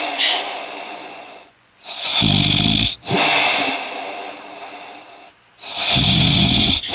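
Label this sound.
snoring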